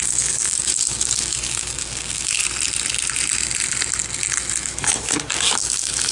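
Aluminum foil tape crinkling steadily as it is gently peeled off the back of a laptop LCD screen, with sharp crackles scattered throughout.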